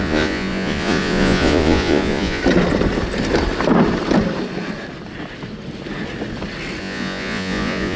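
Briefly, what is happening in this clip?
Downhill mountain bike riding fast on a dirt trail: wind buffeting the mounted camera's microphone, tyres rolling over dirt, and constant clattering rattles from the bike's chain and frame over bumps.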